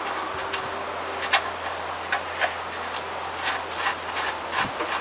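Light metal clicks and ticks at irregular intervals as bolts are threaded back by hand into a motorcycle's frame bracket.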